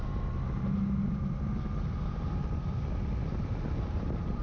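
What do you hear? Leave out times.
Yamaha Tracer motorcycle engine running on the move.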